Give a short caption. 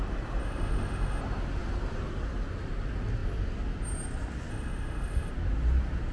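Street traffic with engines running steadily.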